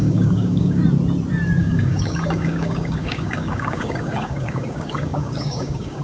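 Water trickling and lapping softly along the hull of a small boat gliding slowly on calm water, with scattered small splashes and clicks over a low steady hum.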